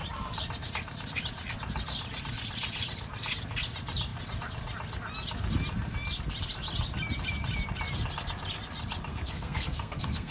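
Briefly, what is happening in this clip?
Outdoor ambience: wind on the microphone in low rumbling gusts, with small birds chirping in the background in many short high chirps.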